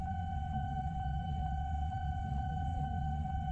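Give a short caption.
Level-crossing warning alarm sounding one steady, unbroken high tone, over the low rumble of motorcycles idling at the closed gate.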